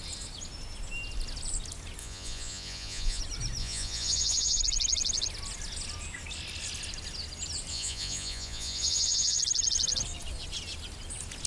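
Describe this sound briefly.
Slate-colored dark-eyed junco singing.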